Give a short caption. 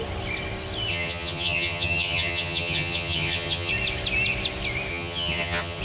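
Wild birds singing, with rapid repeated trills and short chirping phrases coming and going, over a faint steady hum.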